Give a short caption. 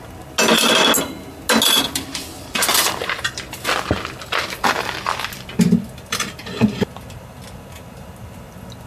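Irregular clinks and knocks of objects being handled.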